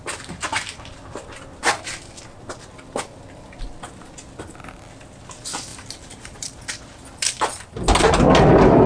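Light scattered clicks and scuffs of footsteps and handling on a concrete driveway, then about eight seconds in a rolling rumble as a Volkswagen bus's sliding side door is slid open.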